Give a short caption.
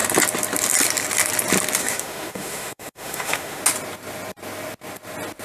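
Crinkling and rustling of packaging as hands rummage through a container of card-making embellishments.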